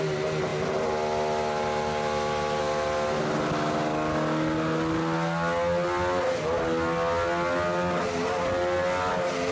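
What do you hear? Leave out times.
Suzuki GT500's two-stroke parallel-twin engine running under load on a rolling-road dyno.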